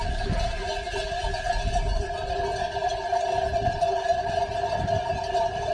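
Many sheep bells jangling continuously as a large flock of sheep walks past, over a steady hum.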